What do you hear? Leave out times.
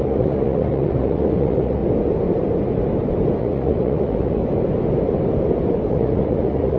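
Muddy floodwater rushing past in a fast, swollen torrent: a steady, low rushing noise that doesn't let up.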